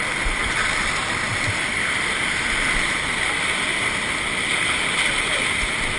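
Whitewater rapids of an artificial slalom course rushing steadily around a raft, heard at water level. A few faint low knocks sound through it.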